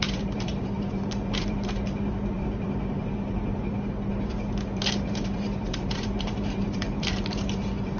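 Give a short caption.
A deck of tarot cards being shuffled in the hands, giving a continuous irregular run of light card clicks and snaps over a steady low hum.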